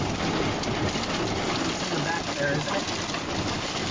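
Steady rush of heavy wind-driven rain around a vehicle during a severe thunderstorm.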